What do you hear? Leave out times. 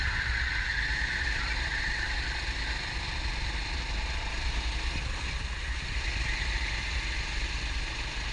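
Go-kart engine running steadily as the kart laps the track, heard from an onboard camera with a heavy, steady low rumble.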